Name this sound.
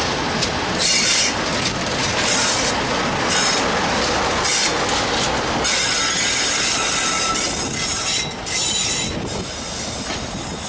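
train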